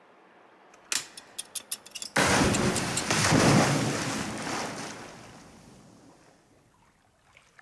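A quick run of sharp clicks, then a big splash as two giraffes drop into a diving pool, the water churning and fading away over a few seconds.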